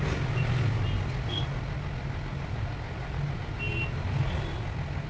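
A steady low background rumble, with a few faint, short high-pitched chirps scattered over it.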